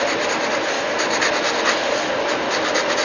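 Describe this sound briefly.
Pencil lead scratching on paper in runs of quick, short sketching strokes.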